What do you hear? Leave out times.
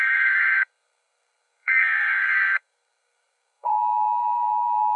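Emergency Alert System alert opening for a flash flood warning.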